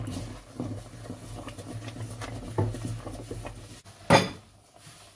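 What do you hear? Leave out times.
Wooden spoon stirring wet poppy seeds and milk in a stainless steel pot: soft scraping strokes and light knocks against the pot.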